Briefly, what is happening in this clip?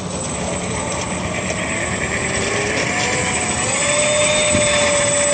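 Electric motor and propeller of a ParkZone Focke-Wulf 190A-8 RC model plane whining in flight, growing louder and shifting in pitch with several tones gliding up and down.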